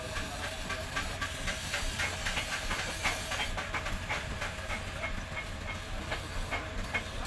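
Small metal bells and chain links on a truck's hanging chain fringe clinking against a tin paint can and each other as they are dipped, in rapid light clinks, over a steady hiss that grows stronger near the end.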